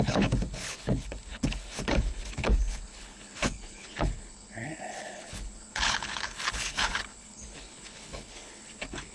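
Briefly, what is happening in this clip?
Irregular knocks and taps on a sheet of plywood as it is handled.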